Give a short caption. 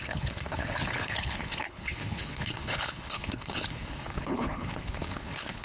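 Whisky poured over ice in a glass beer mug, the ice crackling and clinking.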